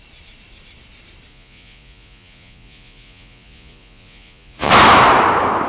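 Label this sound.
rifle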